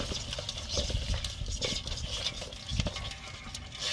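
Live crabs, small fish and snails moving about in a basin, making irregular clicks and scrapes against its sides.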